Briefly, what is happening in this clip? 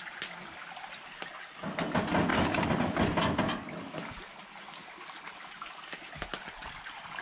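Cornbread being crumbled by hand into a metal baking pan.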